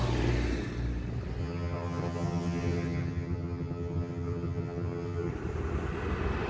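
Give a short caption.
Diesel farm tractors and cars driving past one after another, each engine swelling and fading as it goes by, with a pitch drop at each pass and tyre noise on the tarmac.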